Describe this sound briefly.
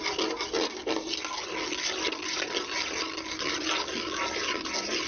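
Metal perforated skimmer stirring and scraping spices frying in ghee around a metal karahi, with many quick clicks of metal on metal over a hiss.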